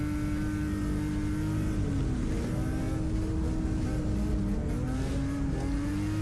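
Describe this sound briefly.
Drift car's engine heard from inside the cabin while sliding on ice.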